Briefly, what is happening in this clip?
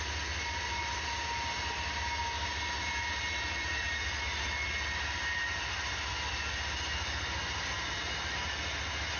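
Loaded coal hopper cars rolling slowly past, their wheel flanges squealing against the rail in loud, steady high tones over a low rolling rumble.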